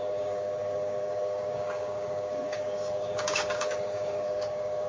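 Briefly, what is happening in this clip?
A steady electrical hum.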